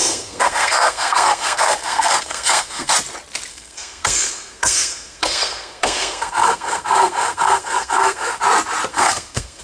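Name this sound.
hammer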